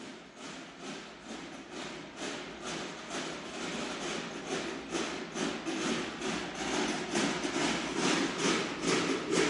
Sound effects > Objects / House appliances
OBJWhled-Samsung Galaxy Smartphone, CU Big Cart By 01 Nicholas Judy TDC
A big cart passing by. Recorded at Lowe's.
pass-by, big, Phone-recording, cart